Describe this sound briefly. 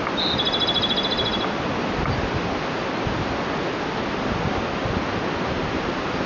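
Mountain stream rushing steadily.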